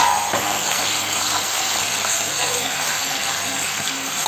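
Soaked black chickpeas deep-frying in hot oil under a steel lid, giving a steady hiss. A ringing metal clink comes just after the start and again, louder, near the end as the lid is shifted on the pan.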